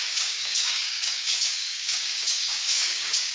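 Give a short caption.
Cream-jar labeling and conveyor machinery running.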